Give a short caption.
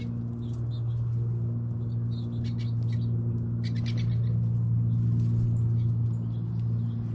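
Small finches chirping in short, high notes scattered throughout: American goldfinches at a thistle feeder. Under them runs a steady low mechanical hum.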